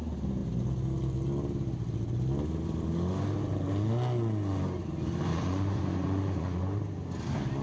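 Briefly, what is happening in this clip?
Rally car engines running and revving as the cars drive slowly past, their pitch rising and falling, mixed with passing road traffic.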